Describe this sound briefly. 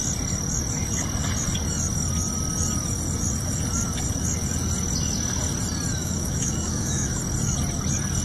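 Steady, high-pitched insect chorus trilling on one pitch, with scattered faint chirps and a low background rumble of outdoor ambience.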